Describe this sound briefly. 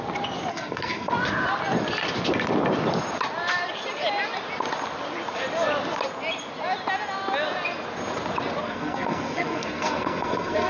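Tennis ball struck by a racket in a rally on a hard court.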